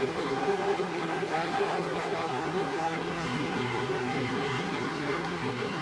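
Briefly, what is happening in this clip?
Amplified electric guitars holding a loud, sustained drone of several steady tones, with no drum beats.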